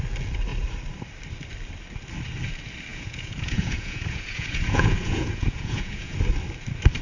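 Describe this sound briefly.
A dog sled running over snow behind a team of huskies: a steady hiss of the runners with scattered small knocks and creaks from the sled.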